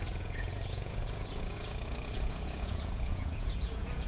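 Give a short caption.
Outdoor ambience of wind rumbling on the microphone, with small birds chirping now and then throughout.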